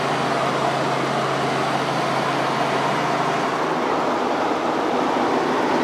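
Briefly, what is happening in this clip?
Cabin noise of a Robinson R44 Raven helicopter in flight, heard from inside the cabin: a steady, even rush of engine and rotor noise.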